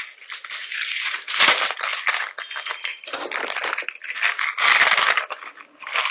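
Plastic chain-link lanyard being worked off its cardboard display card: crinkling and rustling of the card mixed with the rattle and clicking of the plastic links.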